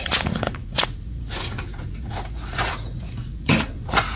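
Handling noise: scattered light clicks and knocks as the camera view is shifted and the opened plastic projector housing is touched. A cluster of small clicks comes at the start, a sharp click about a second in, and the loudest knock near the end, over a faint steady low hum.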